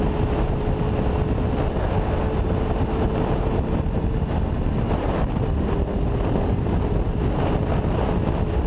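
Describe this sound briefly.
Inline-four engine of a 1992 Honda CBR250RR with a Musarri aftermarket exhaust, under way.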